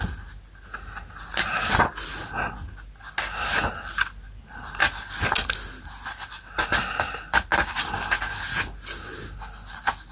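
Pages of a large book being flipped by hand: paper rustling and flapping in short, irregular bursts, with a few sharper snaps of a page.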